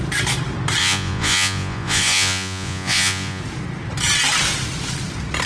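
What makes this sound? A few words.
scraping tool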